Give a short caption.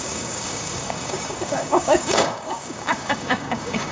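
A firework burning with a steady hiss as it throws out sparks.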